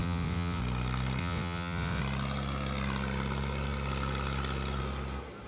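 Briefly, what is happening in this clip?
Mahindra Arjun 555 DI Power Plus tractor's diesel engine running steadily.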